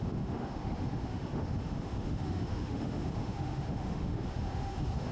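New GE-built diesel-electric freight locomotive, unpainted gray and lettered VLI, passing at close range: a steady heavy low rumble with a faint hum, over wind on the microphone.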